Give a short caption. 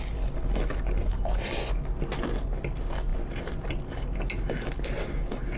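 Close-up chewing of a mouthful of kimchi fried rice, with small irregular wet clicks and crunches.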